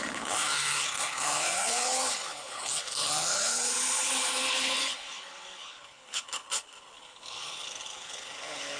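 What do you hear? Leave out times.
Zenoah G320 two-stroke engine with a V2 Dominator exhaust, in an HPI Baja SS 1/5-scale RC buggy, revving up and down in repeated high-pitched passes as the car accelerates and slows.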